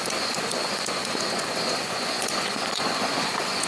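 Small wood campfire burning, with scattered sharp crackles and pops; the loudest pop comes about three seconds in. Under it runs a steady, faint, high drone of insects.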